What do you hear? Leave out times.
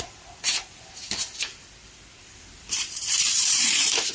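Paper pages of a book being handled.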